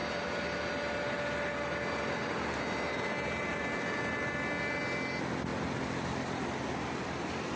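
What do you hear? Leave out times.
Steady rushing wind and surf noise on the beach.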